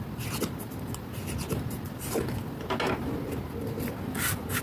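Thin cardstock being curled over a bone folder and handled between the fingers: several faint taps and clicks of card and tool, then brief rustling of the card near the end.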